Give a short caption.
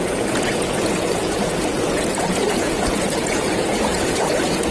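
Shallow mountain river running over rocks: a steady, even rush of water.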